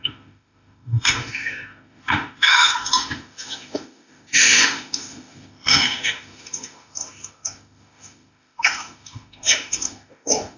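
Close-up eating noises: scattered wet clicks and smacks of a mouth and hands, with a short hiss about four and a half seconds in.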